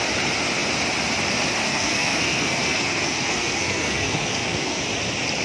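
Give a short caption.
Stream water rushing and splashing through narrow rock channels and over small cascades on flat stone ledges, a steady noise without pause.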